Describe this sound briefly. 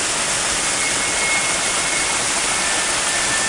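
Fast-flowing polluted ravine stream, foamy with sewage, rushing and splashing over rocks in a narrow channel: a loud, steady rushing of water.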